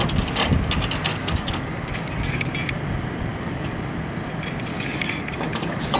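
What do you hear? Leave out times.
Allen key turning the bolt that clamps an aluminium solar-panel rail to a metal roof bracket.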